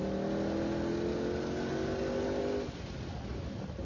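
2020 Ford Shelby GT500's supercharged 5.2-litre V8 heard from inside the cabin, pulling hard with its pitch slowly rising. About three seconds in, the engine note drops away.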